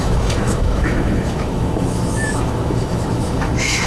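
Dry-erase marker drawing on a whiteboard: a few faint scratchy strokes as small circles are drawn, the loudest one near the end, over a low steady room hum.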